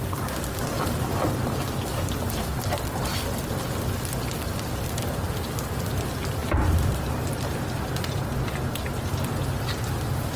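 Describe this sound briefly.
Food frying in hot oil in a pan: a steady crackling sizzle.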